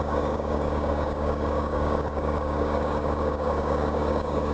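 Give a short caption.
Car engine running steadily with road noise, as heard on the move, with no revving.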